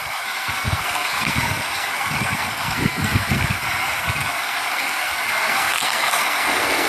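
Shallow mountain river rushing steadily over a stony bed, with intermittent low buffeting on the microphone and one short click about five and a half seconds in.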